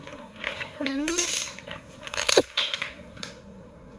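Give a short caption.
Coloured wooden domino blocks toppling and clattering onto the floor.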